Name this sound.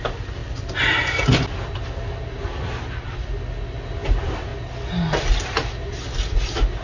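furniture handling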